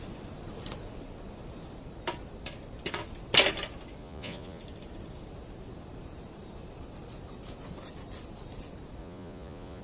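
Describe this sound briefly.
Chopped onions and tomatoes sizzling in oil in a metal karahi, a steel ladle stirring through them with clicks and scrapes against the pan.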